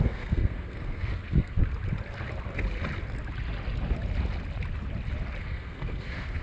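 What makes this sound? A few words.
wind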